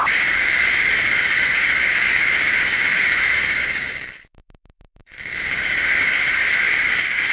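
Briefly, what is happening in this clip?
Circuit-bent toy chainsaw's sound chip giving a steady, harsh engine-like buzz.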